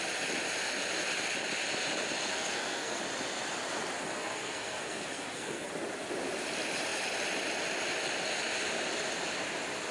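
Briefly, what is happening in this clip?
Wind on the microphone and small waves washing on the shore.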